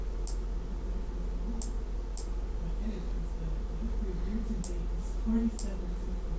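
Five faint, sharp clicks spread unevenly over several seconds, from clicking while drawing at a computer, over a low steady hum.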